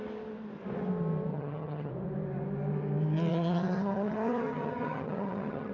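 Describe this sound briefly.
2012 BMW M3 DTM race car's V8 engine at racing speed.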